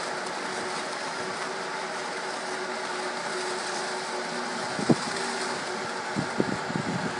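Steady hum of the electric blower fan that keeps an inflatable tube man up, over street noise. From about four and a half seconds in, gusts of wind thump on the microphone several times.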